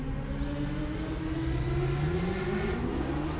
Scarborough, UK - motorcycle road racing 2017 ... sidecars ...
Sidecar practice ... Bob Smith Spring Cup ... Olivers Mount ... Scarborough ... open lavalier mics clipped to sandwich box ...
22 April